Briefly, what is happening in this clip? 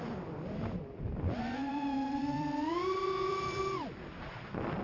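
FPV quadcopter's motors whining.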